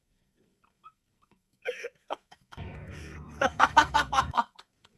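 A man laughing hard in short bursts, starting about two seconds in and peaking in a quick run of loud ha-ha bursts near the four-second mark, over a low steady hum.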